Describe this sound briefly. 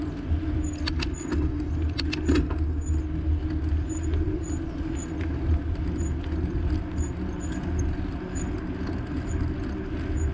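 Road vehicle running steadily.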